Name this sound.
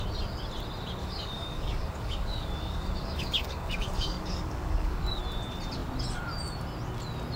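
songbird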